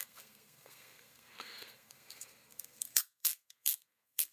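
Hands handling a small iPod touch: faint rustling, then a handful of sharp separate clicks and taps in the last second and a half.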